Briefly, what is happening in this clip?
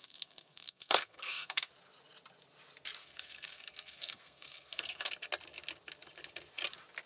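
Scattered small clicks and light rattles of wires and crimp terminals being handled and fitted into screw terminals while wiring power to stepper motor drivers.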